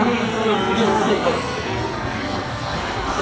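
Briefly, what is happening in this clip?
Chatter of a crowd of people talking around the camera, several voices at once.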